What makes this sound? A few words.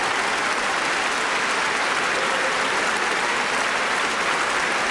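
audience applause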